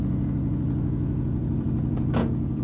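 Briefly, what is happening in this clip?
1982 Dodge D250's 318 V8 on a four-barrel carburettor idling steadily through dual exhaust with glasspack mufflers.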